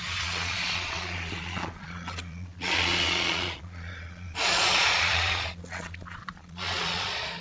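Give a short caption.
A man inflating a small inflatable rubber boat by mouth.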